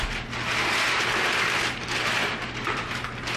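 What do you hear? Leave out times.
A sheet of parchment paper being handled and crinkled, rustling in a long run of irregular bursts.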